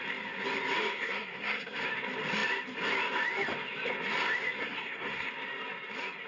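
Monster truck engine running during a freestyle run, heard from inside the cab, fading out near the end.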